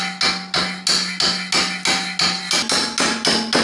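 Steady hammer blows, about three a second, on a brass fork blank being bent over a round metal tube held in a vise. Each blow rings with a short metallic tone, and the pitch of that ring steps slightly higher about three seconds in.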